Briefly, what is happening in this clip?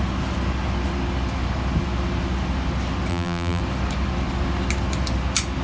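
Steady low hum of a parked airliner's cabin, with a few sharp clicks as strap buckles are fastened.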